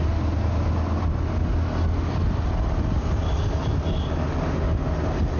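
Motorcycle riding along a road in traffic: a steady low engine hum under wind and road noise.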